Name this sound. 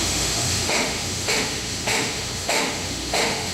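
hammer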